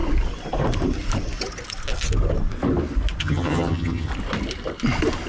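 Small boat on open water: a constant low rumble of wind and water against the hull, with scattered sharp clicks and knocks.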